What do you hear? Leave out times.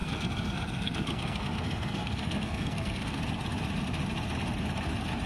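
Combine harvester running while harvesting soybeans.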